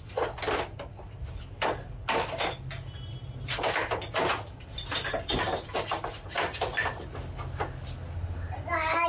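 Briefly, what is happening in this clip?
Irregular clatter and rustle of plastic toys and a fabric suitcase being handled, a string of short knocks and scrapes, over a steady low hum.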